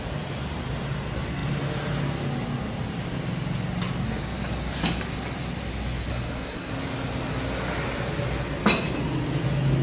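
Steady low rumble of background road traffic, with a few faint knocks and one sharp knock about eight and a half seconds in.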